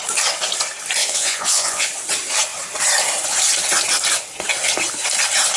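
Wooden spatula stirring chicken pieces through a watery sauce in a pot, in quick, irregular wet strokes.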